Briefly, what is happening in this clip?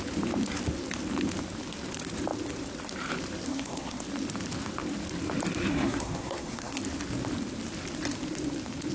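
Small fire of birch bark and split birch kindling crackling as it catches, with scattered sharp crackles.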